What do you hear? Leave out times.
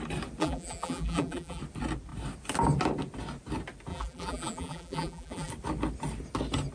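Lever-type can opener of a Mikov Stovka 100-NH-7A pocket knife cutting around the rim of a tin can lid: a faint, irregular run of small clicks and scraping as the blade is levered through the metal step by step, with a few louder clicks now and then.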